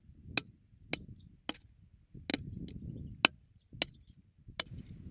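A blade chopping: about nine sharp strikes, roughly two a second, unevenly spaced.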